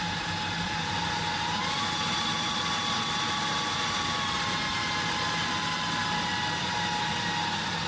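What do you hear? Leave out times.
HP ProLiant DL380p G8 server's cooling fans whining steadily while the server boots through its power and thermal calibration.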